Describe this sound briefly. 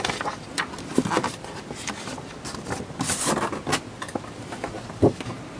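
Paper and cardboard being handled: a printed paper insert and a glossy instruction manual rustling and sliding against a cardboard model-kit box.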